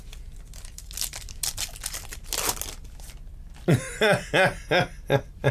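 Trading-card pack wrapper crinkling and tearing, with cards rustling in the hands. About four seconds in, a person laughs in five or six short bursts, the loudest sound here.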